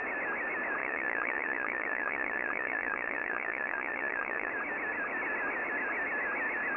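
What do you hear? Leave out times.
Weak, noisy slow-scan television (SSTV) signal in Scottie 1 mode, heard from a shortwave receiver in lower sideband: a rapid, endlessly repeating warble of image tones, one scan line after another, buried in steady hiss. The sound is thin and narrow, with no highs.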